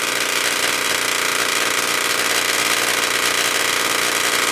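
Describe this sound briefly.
Solid-state Tesla coil (CM300DU IGBT half-bridge) arcing from its breakout point with a loud pitched buzz, its pitch set by the interrupter frequency.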